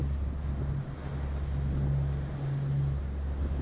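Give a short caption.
Wind buffeting the microphone in gusts on the open deck of a ferry under way at sea, a heavy low rumble over the rush of sea water.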